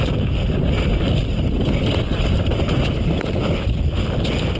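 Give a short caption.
Wind buffeting a helmet- or bike-mounted action camera's microphone over the steady rumble of a downhill mountain bike's tyres on a dirt trail at speed. Occasional knocks and rattles come from the bike over bumps.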